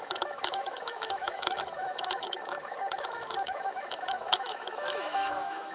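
Metal spoon clinking and scraping against ceramic bowls while eating rice and broth: a run of light, irregular clicks.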